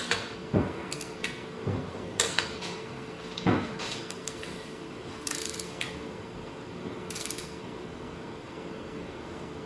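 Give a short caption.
Socket wrench ratcheting and clicking as the cylinder head bolts are torqued down: short sharp metal clicks coming in scattered runs.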